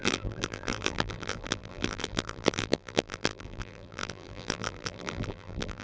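A dog sled running over a packed snow trail: the runners scrape and rumble on the snow, with many irregular clicks and knocks from the sled and its rigging as it travels. A brief thin high squeal sounds twice in the first second.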